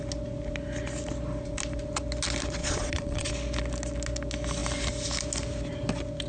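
Hands handling trading cards close to the microphone: light rustling with scattered sharp clicks, over a faint steady hum.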